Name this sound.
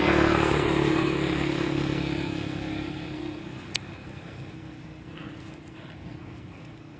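vehicle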